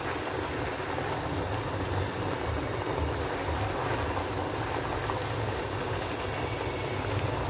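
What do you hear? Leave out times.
Chicken pieces frying in a pan, sizzling and bubbling steadily in their juices, with a low hum underneath.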